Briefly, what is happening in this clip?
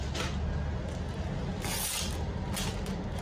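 Plastic packaging crinkling and crackling as hands open a plastic courier mailer and pull a pair of jeans out of a clear plastic bag. The crackles come in short, scattered bursts.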